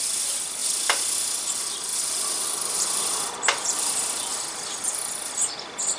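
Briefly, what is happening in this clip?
European robin nestlings begging.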